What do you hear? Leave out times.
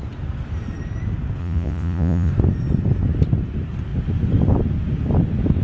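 Wind buffeting the microphone: a gusty low rumble that comes and goes in uneven swells.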